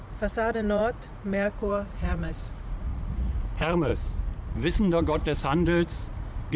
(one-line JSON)
{"title": "Echos unter der Weltkuppel 04 Merkur Hermes", "date": "2009-11-01 14:12:00", "latitude": "53.56", "longitude": "9.99", "altitude": "12", "timezone": "Europe/Berlin"}